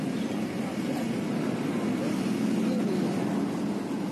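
Street traffic: a steady rumble of passing vehicles, swelling a little around the middle as one goes by.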